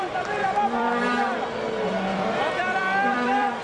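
Ballpark crowd noise with several long, held notes from the stands layered over it, overlapping at different pitches from about a second in.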